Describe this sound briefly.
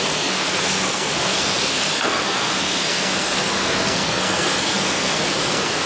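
Steady noise of a running can packaging line's conveyors and machinery: an even hiss with a faint steady hum underneath.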